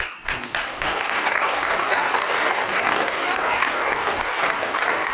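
Audience applauding: many hands start clapping suddenly a moment in and keep up steady applause.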